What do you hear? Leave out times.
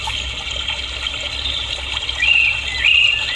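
Birds chirping.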